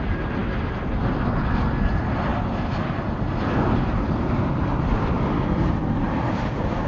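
Airbus A319-115 jetliner on final approach with gear down, its CFM56 turbofan engines giving a steady jet rumble.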